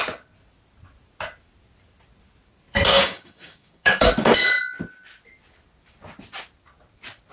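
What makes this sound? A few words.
hammer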